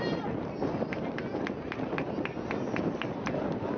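Voices calling out on an outdoor sports field, then a run of about ten quick, evenly spaced claps, about four a second, over steady field noise.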